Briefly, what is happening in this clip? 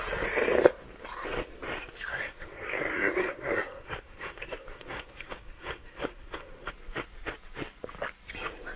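Frozen milk ice being bitten and chewed close to the microphone: dense, rapid crunching and cracking.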